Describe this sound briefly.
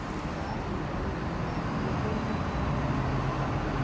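Steady road-traffic and vehicle engine noise.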